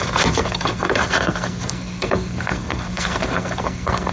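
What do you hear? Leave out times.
Small clicks, taps and scrapes of a diecast HO scale model excavator being handled in the fingers and set on model railroad track.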